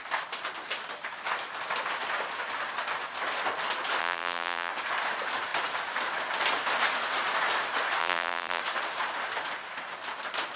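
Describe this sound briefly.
Small hand-tool work on a wooden lure body: light scratching, taps and many short sharp clicks of a pen and small pliers against the wood and a wire eye. A bird calls in the background.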